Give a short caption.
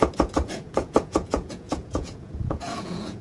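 Kitchen knife slicing a Japanese long green onion diagonally on a cutting board.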